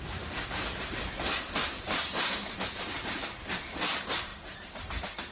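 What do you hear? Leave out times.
Loaded coal train cars rolling past, their wheels clacking over the rail joints in quick, irregular clicks.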